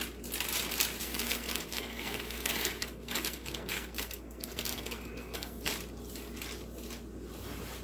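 Plastic cake-mix bag crinkling as the dry mix is shaken out of it into a mixing bowl, in irregular crackles that thin out near the end.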